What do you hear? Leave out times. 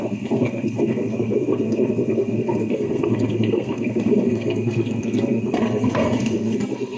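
Water running from a water-dispenser tap into a plastic cup, filling it with a steady rushing splash.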